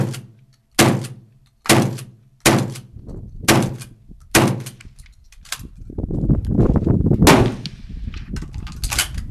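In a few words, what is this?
shotgun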